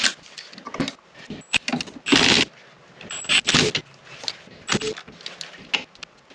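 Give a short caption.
Small metal parts and hand tools being handled on a wooden workbench while an electric motor is reassembled: irregular clinks, taps and knocks with rustling.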